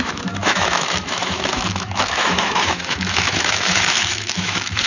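White tissue paper packing being pulled from a cardboard box and crumpled by hand: a dense paper rustle full of small crackles.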